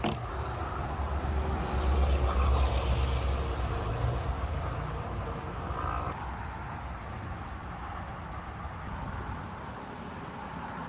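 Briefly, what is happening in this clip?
Liquid being poured and splashing into a container, filling a soak bath to strip the rust.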